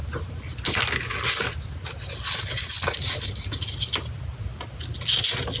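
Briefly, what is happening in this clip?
Paper and cardboard rustling and scraping in several short bursts as red yarn is threaded and pulled through a hole in a cardboard candy-box tag.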